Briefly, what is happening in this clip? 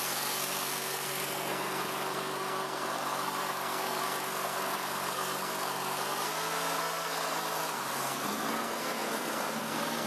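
Riding lawn mower engine running steadily while mowing.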